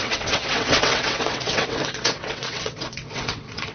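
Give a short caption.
Plastic bag of shredded cheese crinkling and rustling in irregular bursts as it is handled and shaken out over a mixing bowl.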